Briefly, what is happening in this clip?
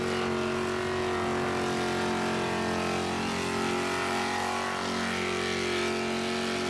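Holden Commodore doing a burnout, its engine held at high, steady revs the whole time while the rear tyres spin and smoke.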